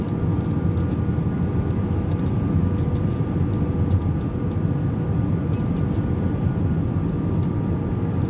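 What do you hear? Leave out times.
Airbus A320 cabin noise during final approach and landing: a steady rush of jet engines and airflow with a constant hum of tones.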